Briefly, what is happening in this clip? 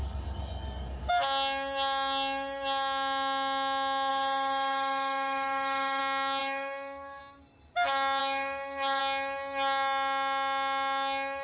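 Indian Railways diesel locomotive sounding its multi-tone horn in two long blasts.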